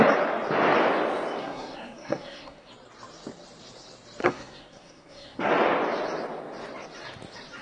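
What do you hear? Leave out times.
Gunfire from an ongoing firefight heard at a distance.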